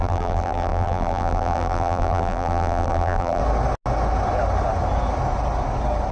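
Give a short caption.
Steady outdoor city-street background noise with a low rumble, typical of road traffic heard through a phone's microphone while walking.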